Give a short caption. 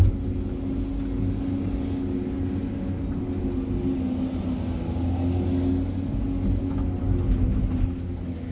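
SANY excavator's diesel engine and hydraulics working under load, heard from inside the cab.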